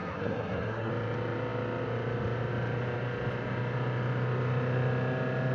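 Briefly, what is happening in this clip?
Ford car's engine heard from inside the cabin, pulling hard in third gear under full acceleration. Its steady drone rises slowly in pitch and grows louder as speed builds.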